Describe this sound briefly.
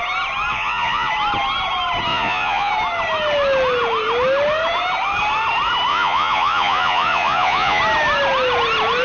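Sirens of a fire-brigade convoy passing on a road, several at once: slow rising-and-falling wails at different pitches overlap each other.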